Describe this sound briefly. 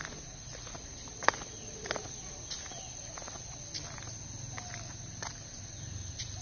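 Steady high-pitched drone of insects.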